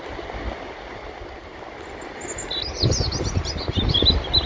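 A small songbird singing a quick run of short, high, varied notes, starting about two seconds in, over a steady hiss of sea and wind. Low thumps of wind on the microphone come in the second half.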